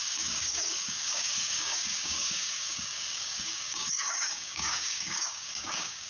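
Tomato purée and masala sizzling in a metal kadhai while a steel spatula stirs and scrapes through it. The sizzle is steady at first, then about four seconds in it breaks into a quick series of scraping strokes.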